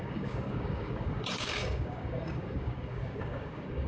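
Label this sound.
metal clink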